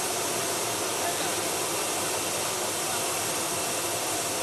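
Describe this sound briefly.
Jet engines of a Boeing 737 airliner running at idle: a steady rushing whine that holds level without change.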